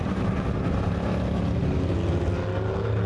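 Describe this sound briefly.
Dirt-track stock cars racing around a dirt oval, their engines rising and falling in pitch in long repeating swells as they go around the track.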